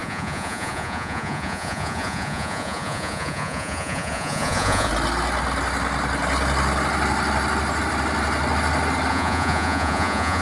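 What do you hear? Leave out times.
Heavy construction-machine diesel engine running with a steady deep hum.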